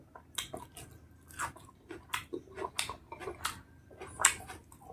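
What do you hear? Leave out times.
A man chewing food close to the microphone.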